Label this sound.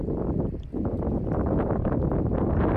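wind noise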